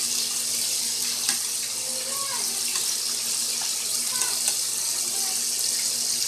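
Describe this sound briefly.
Chicken pieces deep-frying in hot oil in a pot, a steady, dense crackling sizzle.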